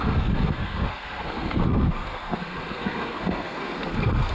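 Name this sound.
wind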